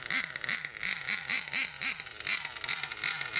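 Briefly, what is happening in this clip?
Nitro RC car's Nova 28-8 glow engine with an ERCM end-bleed tuned pipe, idling.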